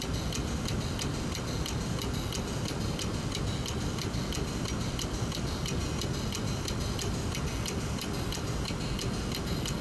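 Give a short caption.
Brass mechanical clock movement ticking steadily, the escapement giving evenly spaced ticks at a constant rate.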